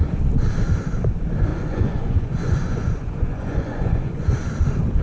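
Mountain bike rolling over loose gravel and sand, with wind rumbling steadily on the action camera's microphone and a hiss that swells and fades about once a second.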